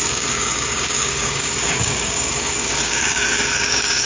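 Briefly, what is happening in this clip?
Chops searing in a hot pan over high heat.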